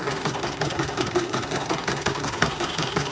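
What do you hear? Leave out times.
Motor-driven sugarcane juice crusher running steadily with a fast, even pulsing beat while its ribbed steel rollers crush cane.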